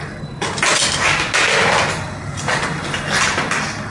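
Handling clatter and scrapes as a bare HP G4 laptop motherboard is picked up off the desk and a RAM module is handled and pushed into its slot. There are several short, uneven knocks and rubs, loudest about one and a half seconds in.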